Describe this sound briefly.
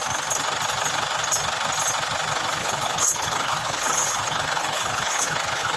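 Truck's diesel engine running steadily with a knocking clatter, a few faint clicks scattered over it.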